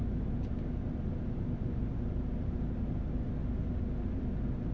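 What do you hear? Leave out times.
Inside a Nissan Diesel KL-UA272KAM city bus: the diesel engine and drivetrain run steadily with a constant low hum and road noise.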